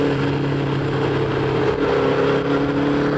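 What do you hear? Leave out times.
Honda CB500 Four's air-cooled inline-four engine under way on the road.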